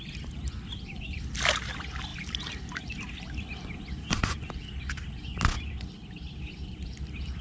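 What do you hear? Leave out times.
Water splashing, pouring and dripping as a cast net loaded with mud is lifted and shaken out in shallow creek water.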